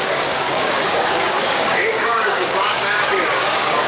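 Demolition derby cars' engines running as they move into the arena, under a steady din of crowd noise and voices.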